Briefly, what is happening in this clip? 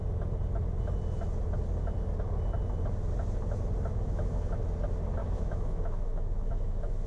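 Scania R450 lorry's 13-litre straight-six diesel engine running steadily under way, heard from inside the cab as a deep, even drone with road noise.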